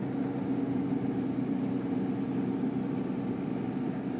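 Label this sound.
drilling rig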